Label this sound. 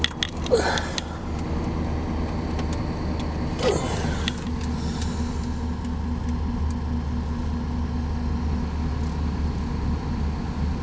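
car engine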